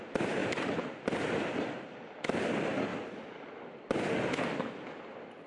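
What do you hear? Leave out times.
A 200-shot 0.8-inch mixed fireworks cake firing.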